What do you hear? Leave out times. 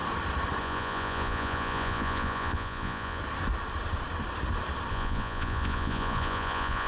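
Steady rush of river whitewater.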